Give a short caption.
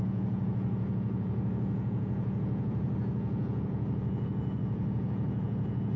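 MAN Lions City A20 EEV city bus's diesel engine idling steadily as the bus stands at a stop.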